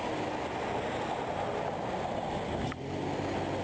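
Steady street traffic noise from passing cars, heard as a continuous low rumble.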